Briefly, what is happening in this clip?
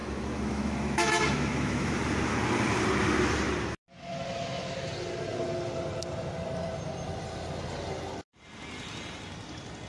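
Roadside traffic noise from passing vehicles.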